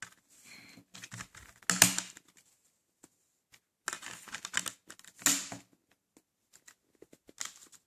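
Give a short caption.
Hands handling an open plastic Blu-ray case and its paper insert: irregular rustling and crinkling with sharp plastic clicks.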